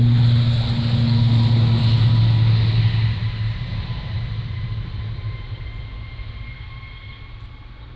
Nangan Airport, Taiwan - Walked into the airport lobby
Walked into the airport lobby
福建省 (Fujian), Mainland - Taiwan Border, 14 October 2014